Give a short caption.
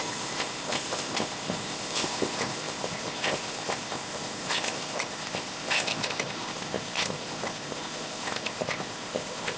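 Schoenner 107/14s toy steam engine ticking over slowly on one burner.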